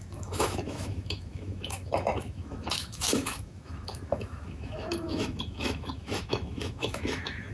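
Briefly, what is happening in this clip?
A person chewing food close to the microphone, with many short, sharp clicks and mouth noises.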